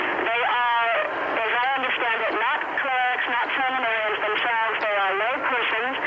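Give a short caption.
A voice coming over a faulty satellite audio link from a remote correspondent, warbling and garbled without a pause. Nothing above a narrow band of pitch gets through.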